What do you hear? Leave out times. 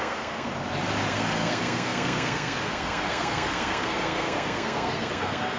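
Jet airliner engine noise.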